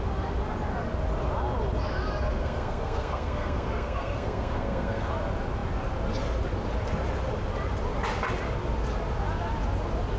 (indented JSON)
{
  "title": "berlin, weinbergspark, playground",
  "date": "2011-07-18 15:40:00",
  "description": "playground ambience, berlin, weinbergspark",
  "latitude": "52.53",
  "longitude": "13.40",
  "altitude": "54",
  "timezone": "Europe/Berlin"
}